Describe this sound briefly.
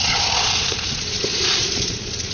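Granular Tannerite exploding-target powder pouring from an upturned plastic jar into the Tannerite container.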